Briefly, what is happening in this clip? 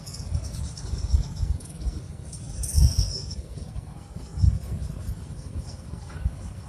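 Insects calling in high-pitched buzzing bursts that swell and fade, over an uneven low rumble.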